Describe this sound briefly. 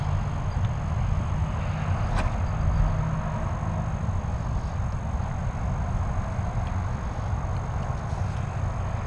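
Steady low rumble of wind on the microphone across an open field.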